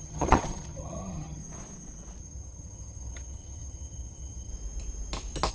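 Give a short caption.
Sharp knocks of a tool striking wood: one loud knock.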